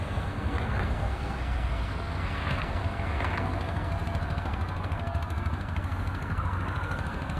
Europe / France / Istanbul - Galata bridge - Istanbul
Zoom H4, soundman